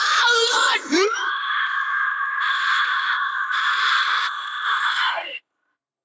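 Isolated female metal vocal with no band behind it: a second or so of short, pitch-sliding vocal sounds, then one long harsh scream held for about four seconds that cuts off abruptly.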